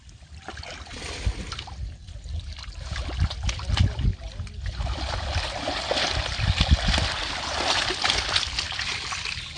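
Shallow muddy water splashing and sloshing as a bamboo-framed fishing net is pushed through it by a wading man, with scattered dull thumps; the splashing grows louder about halfway through.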